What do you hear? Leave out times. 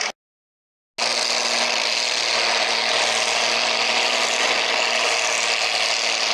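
Antique pulling tractor engines running flat out under load as they drag a weight-transfer sled, a loud, steady, clattering roar.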